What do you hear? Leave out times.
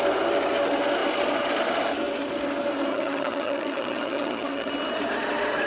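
Henglong 1/16 RC M1A2 Abrams tank driving: a steady whirring whine from its electric drive motors and steel gearbox, with the rattle of its metal tracks.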